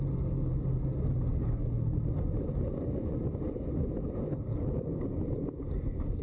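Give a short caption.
Car engine and tyre noise heard from inside the cabin.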